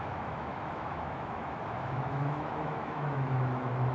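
Jet airliner on landing approach passing low overhead: a steady rushing engine noise, joined about halfway in by a low drone that grows louder and sinks slightly in pitch.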